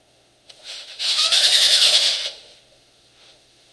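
Spring-roller projection screen retracting, a loud rapid rattling whir lasting about a second and a half, over a faint steady low hum.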